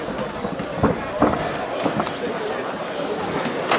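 Blows landing in a kickboxing bout: a few sharp hits, two of them close together about a second in, with weaker ones later, over the steady murmur of a sports hall.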